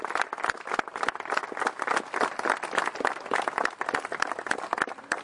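Audience applauding with a dense patter of hand claps that thins to scattered single claps near the end.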